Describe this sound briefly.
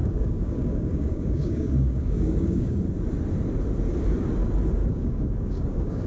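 Steady wind rumble on the microphone of a camera worn by a moving cyclist, mixed with city traffic noise.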